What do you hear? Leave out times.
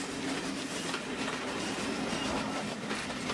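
Rebuilt Bulleid Pacific steam locomotive, 34027 Taw Valley, working hard as it approaches.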